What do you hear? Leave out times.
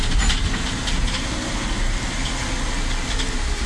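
Solaris Urbino 12 city bus heard from inside the cabin: the diesel engine idles.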